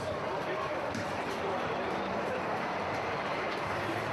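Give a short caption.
Indistinct voices and chatter echoing in a stadium players' tunnel, over a steady background hum of the ground.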